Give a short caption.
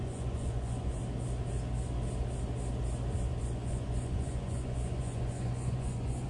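Steady low mechanical hum under a constant hiss, with a fast, even pulsing high in the sound and a few faint clicks.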